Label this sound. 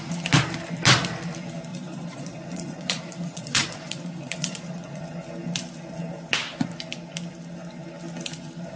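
fireplace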